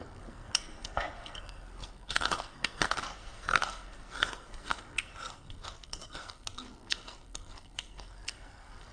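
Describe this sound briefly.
A person eating close to a clip-on microphone: chewing, lip smacks and wet mouth clicks.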